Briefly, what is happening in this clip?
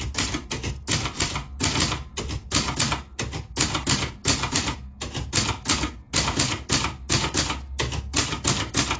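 Silver-Reed Seventy manual portable typewriter being typed on.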